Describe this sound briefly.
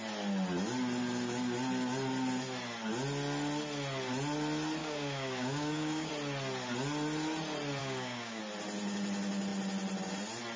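Yamaha F1ZR's two-stroke single-cylinder engine being revved by hand in repeated throttle blips.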